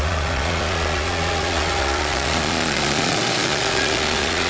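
Diesel engine of a Bomag tandem asphalt roller running steadily as the roller drives past close by. The sound cuts off suddenly near the end.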